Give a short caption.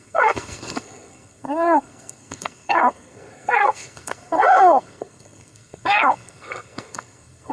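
Grey francolin calling.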